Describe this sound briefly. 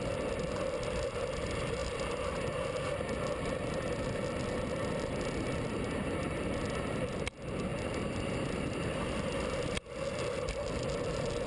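Motorcycle engine running steadily under way, heard from on board, with brief sudden drops in loudness several times.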